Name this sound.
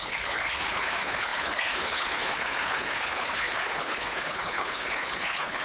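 applause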